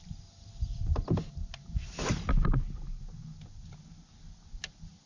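Knocks and thumps on a fishing kayak's hull and deck as the standing angler shifts his weight and casts. A brief swish comes about two seconds in, followed at once by the loudest thump.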